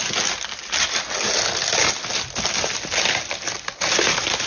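A handbag's see-through plastic bag and tissue-paper wrapping crinkling and crunching as they are handled, in irregular bursts with louder crunches about once a second.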